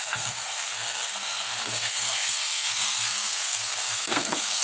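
Barbecue sauce sizzling in a hot nonstick frying pan as it is spread with a silicone spatula: a steady hiss with a faint low hum beneath.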